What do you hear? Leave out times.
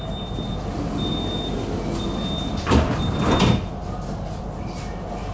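Tram door-closing warning.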